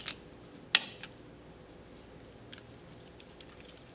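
Small metallic clicks and taps as a stainless steel cap is set onto a piston-cylinder housing and a screwdriver shaft is fitted into it. One sharp click comes about a second in, with a lighter one just before and a few faint ticks later.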